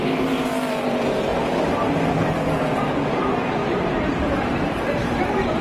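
NASCAR Cup stock car V8 engines running together on track, a steady drone with several engine tones rising and falling slowly over a constant noisy background.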